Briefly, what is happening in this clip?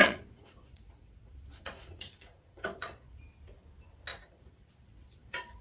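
Irregular metallic clicks and taps from hand work on the Type L magneto of an antique IHC Type M engine, over a low steady hum.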